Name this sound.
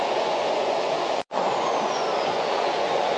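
impact wrench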